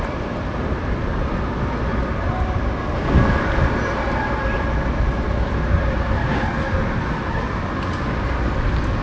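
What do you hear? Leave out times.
Wind rumbling on the microphone over steady outdoor background noise, with a faint steady hum underneath.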